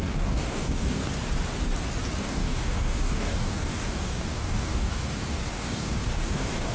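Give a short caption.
Steady rain falling on an umbrella.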